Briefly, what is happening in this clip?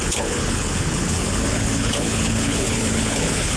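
Steady hiss of rain over a wet city street, with car traffic passing below.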